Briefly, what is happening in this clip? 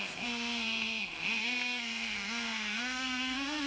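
Nitro engine of a Traxxas T-Maxx RC monster truck revving up and down over and over as it is driven.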